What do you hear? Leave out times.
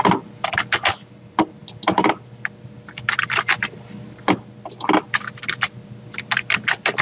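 Typing on a computer keyboard: irregular runs of key clicks with short pauses between words.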